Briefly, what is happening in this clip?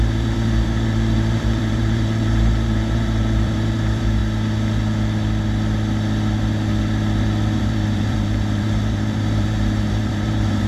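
Cessna TU-206D's turbocharged six-cylinder piston engine and propeller running steadily in flight: an even, unbroken drone with a constant low hum.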